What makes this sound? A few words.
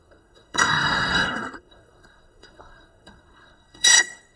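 drone motor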